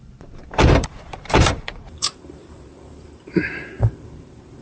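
Car door and cabin handling sounds: two loud knocks, the first just under a second in and the second about one and a half seconds in, then a light click, a brief rattle and a soft thump near the end.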